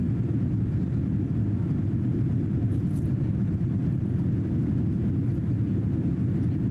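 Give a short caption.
Cabin noise inside a Boeing 787-9 airliner climbing out after takeoff: a steady, even low rush of its GEnx engines and the airflow over the fuselage, with no change in pitch or level.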